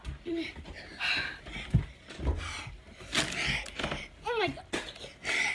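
A boy's wordless pained sounds: falling moans and sharp, hissing breaths, a reaction to the burn of spicy food in his mouth.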